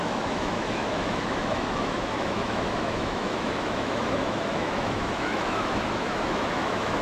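Steady ocean surf with the mixed voices and occasional calls of a crowded beach.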